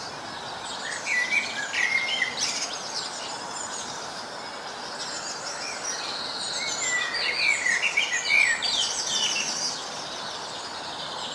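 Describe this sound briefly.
Songbirds singing.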